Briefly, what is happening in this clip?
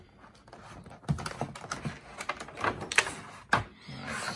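Cardboard box and clear plastic blister tray handled by hand.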